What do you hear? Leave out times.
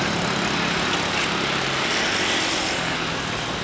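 Rolls-Royce Trent 7000 engines of an Airbus A330-900neo on its runway roll.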